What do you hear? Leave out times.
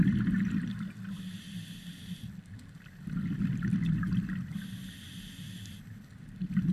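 A scuba diver breathing through a regulator underwater.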